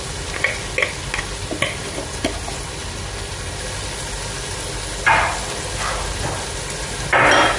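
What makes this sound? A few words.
stirring pot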